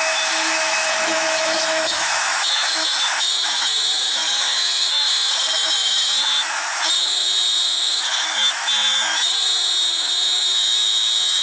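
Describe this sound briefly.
Makita compact trim router running and cutting a bow-tie inlay recess into a wooden board. The loud whine starts abruptly.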